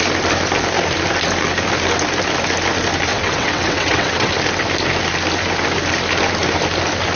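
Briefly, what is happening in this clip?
Steady rain falling: an even hiss dotted with the fine ticks of drops.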